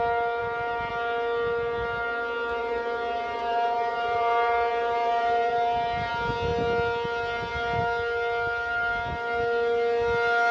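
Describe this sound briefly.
ACA P-50 rotating outdoor warning siren sounding a steady tone for its monthly test.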